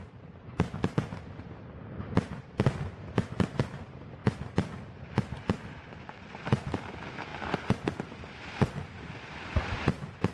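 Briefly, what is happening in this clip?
Aerial fireworks display.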